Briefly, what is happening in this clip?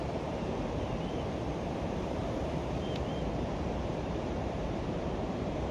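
Steady rushing noise.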